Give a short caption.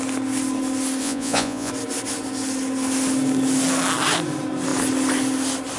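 Steady machine hum at one constant pitch.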